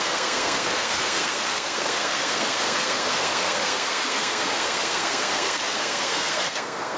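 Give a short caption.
Waterfall pouring down a rock face: a steady, loud rushing hiss of falling water.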